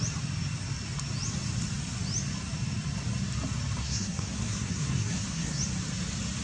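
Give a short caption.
Outdoor ambience: a steady low rumble.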